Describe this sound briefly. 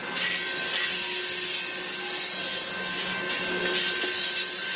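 Freight train tank cars rolling past close by, steel wheels running on the rails with a steady high wheel squeal.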